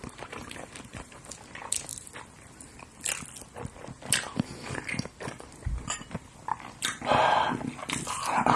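Close-up wet chewing, biting and lip-smacking of a whole block of raw sashimi tuna eaten by hand, with many short sticky clicks, and a louder, longer mouth noise about six and a half seconds in.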